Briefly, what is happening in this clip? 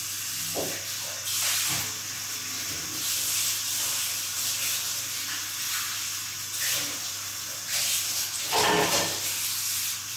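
Dishes being washed by hand at a kitchen sink: several short loud bursts of clattering dishes and water, with quieter handling between and a low steady hum underneath.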